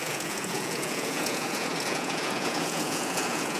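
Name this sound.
hail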